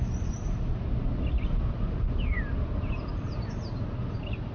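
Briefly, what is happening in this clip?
Wild birds calling.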